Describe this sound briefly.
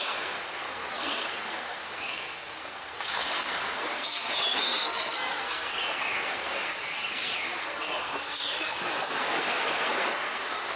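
Outdoor ambience of songbirds.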